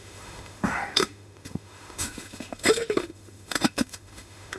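Small metal camp cookware clinking and knocking as it is handled, a few separate clinks with the loudest about three seconds in.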